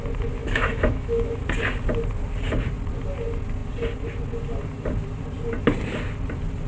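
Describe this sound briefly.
Metal spoon stirring a crumbly mix of glutinous rice flour and grated coconut in a bowl: irregular scrapes and light taps of the spoon against the bowl, over a steady low hum.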